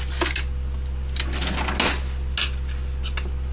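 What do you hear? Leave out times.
A kitchen drawer being handled and opened, with a series of light clicks, scrapes and metallic clinks.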